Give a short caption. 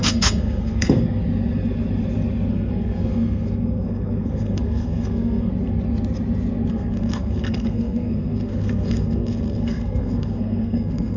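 Small laser-cut plywood hinge parts clicking and tapping as fingers fit and turn them, with a few sharper clicks.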